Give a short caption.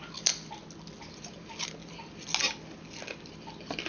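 Fork clinking and scraping on a ceramic plate, with other irregular sharp clicks and knocks of eating at a table.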